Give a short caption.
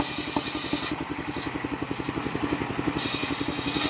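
Engine-driven mobile circular saw bench running steadily with a constant hum.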